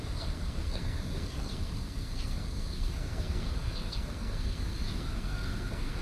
Zhongshan Park, Yilan City - In the Park
In the Park, Cicadas, Traffic Sound, Hot weather
Sony PCM D50+ Soundman OKM II